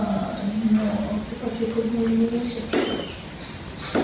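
A low, drawn-out vocal sound held for about three seconds, with faint high bird chirps in the background and two short scuffs in the second half.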